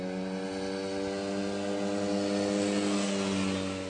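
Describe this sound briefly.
Quad ATV engine running as it rides up the street towards the listener.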